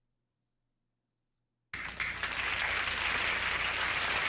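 Silence for about two seconds, then a studio audience applauding, a dense and steady clapping.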